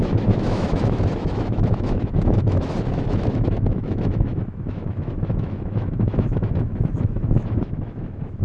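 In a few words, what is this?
wind noise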